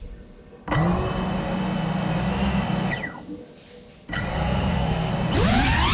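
6S GEPRC Cinelog35 cinewhoop's brushless motors and propellers spinning up abruptly about a second in to a steady high whine, winding down with a falling pitch around three seconds. They throttle up again just past four seconds, the pitch rising sharply near the end.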